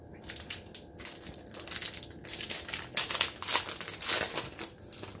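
Foil wrapper of a 2020 Donruss baseball card pack crinkling as it is pulled open by hand. Rapid irregular crackles start about half a second in, grow loudest past the middle and thin out near the end.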